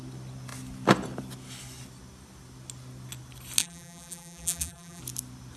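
Small metallic clicks and taps from a Honda ignition lock cylinder and its key being handled and slid back into the ignition housing: one sharper click about a second in, then a scatter of light clicks.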